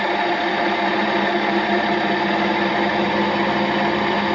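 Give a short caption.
X3 milling machine running, its home-made involute gear cutter (the number 3 cutter) cutting teeth in a mild steel gear blank.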